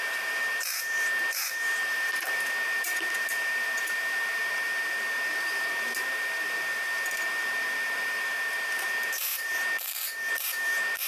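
Clinks and knocks of steel pieces being handled and set in place on a homemade vise jaw, over a steady hiss with a high steady whine; a quick cluster of clinks comes near the end, then the sound cuts off abruptly.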